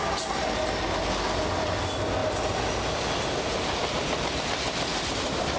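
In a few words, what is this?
freight train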